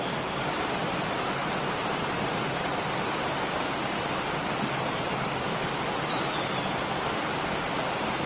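Steady rushing of flowing water, an even unbroken noise at a constant level.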